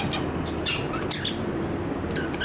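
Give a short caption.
Caged budgerigars chattering with many quick, short chirps, with wings fluttering as birds flap about the cage.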